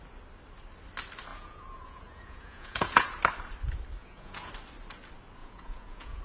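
Branches and twigs cracking and snapping as a conifer is pulled by hand. The loudest cracks come in a quick cluster about two and a half seconds in, followed by a dull thud.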